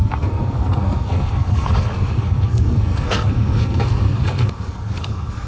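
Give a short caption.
Steady low rumble of a ship's engine running, with a few sharp knocks and clatter on top.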